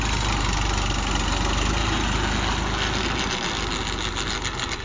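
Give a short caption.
TAFE 45 DI diesel tractor engine running under load while pulling a rotary tiller through soil.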